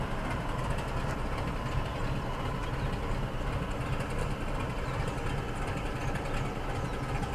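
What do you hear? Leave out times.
Diesel locomotive engine running steadily: a continuous, even drone.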